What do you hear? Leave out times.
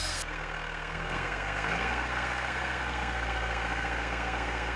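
Tractor engine running, its pitch stepping up and down repeatedly as it revs and settles.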